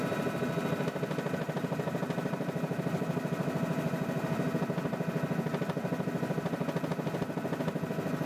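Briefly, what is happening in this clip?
Helicopter's engine and rotor heard from inside the cabin in flight: a steady drone with a rapid, even pulsing beat and several steady high whining tones over it.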